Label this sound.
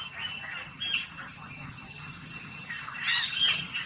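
bird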